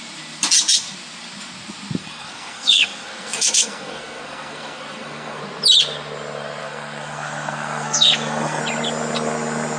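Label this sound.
parakeet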